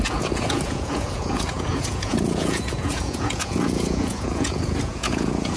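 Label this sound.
animal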